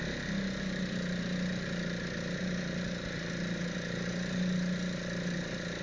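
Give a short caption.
Sears 4 hp two-stroke outboard motor, Eska-built, running steadily at a low idle in a test barrel, a good-running motor after its carburetor rebuild.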